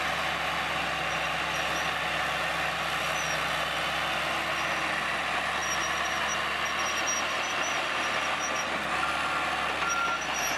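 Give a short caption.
Caterpillar D4H Series II crawler dozer's diesel engine running steadily under load as it pushes gravel.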